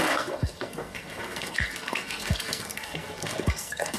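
Water splashing and sloshing in a plastic tub as a steel armour piece is rinsed and scrubbed by hand, loudest in a splash right at the start.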